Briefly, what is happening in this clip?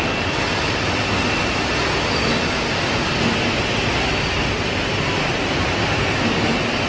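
Steady machinery noise of an ice pop filling, sealing and pasteurization line: a constant hiss with hum under it and a faint high whine running through.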